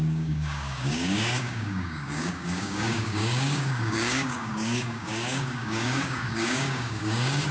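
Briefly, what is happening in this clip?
BMW E36 sedan spinning donuts: the engine revs climb steadily.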